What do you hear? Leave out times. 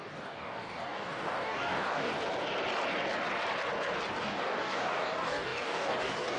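F-22 Raptor's twin Pratt & Whitney F119 turbofans: loud, steady jet engine noise as the fighter flies its display.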